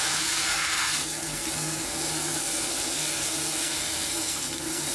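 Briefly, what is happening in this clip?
Paper sack of Quikrete concrete mix crinkling and rustling as it is handled and emptied into a plastic bucket, with irregular scraping and pouring noises.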